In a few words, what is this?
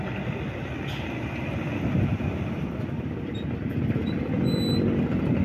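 bus engine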